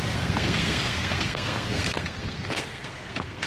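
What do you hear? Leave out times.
Wind buffeting the microphone over water lapping and splashing beside a boat, with a low steady hum underneath and people's voices in the background.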